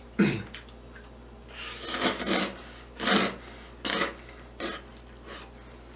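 Metal chopsticks scraping and clinking against a nonstick frying pan as jajang noodles and rice cakes are picked up, in several short, separate strokes.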